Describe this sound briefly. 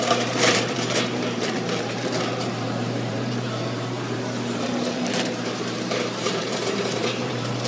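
Shopping cart rattling with irregular clicks and knocks as it is pushed along, over a steady low hum.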